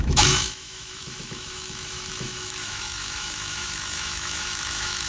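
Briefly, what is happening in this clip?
Metal clinks and rattles as a bolt is wiggled into the dogbone mount.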